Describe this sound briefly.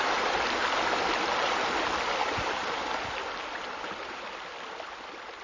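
Steady sound of running, splashing water, as from a pool's spillways and spa bubblers, with small gurgles underneath.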